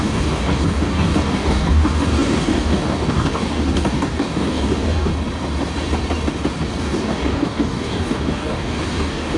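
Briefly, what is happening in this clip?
Freight train of tank cars rolling steadily past a level crossing: a continuous low rumble with the wheels clattering over the rails.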